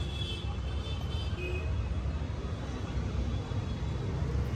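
Steady low rumble of street traffic and background noise.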